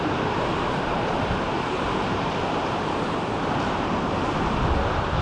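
Small waves washing onto a sandy shore, a steady surf noise, with wind rumbling on the microphone.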